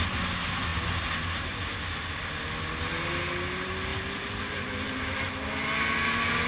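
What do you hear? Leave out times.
Motorcycle engine heard from on the bike while riding, its revs climbing and falling several times through the bends and gear changes.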